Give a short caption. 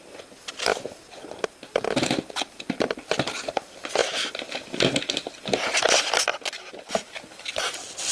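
Siberian husky puppies biting and tearing at crinkly plastic wrapping: irregular rustling and crackling, with a few sharp snaps.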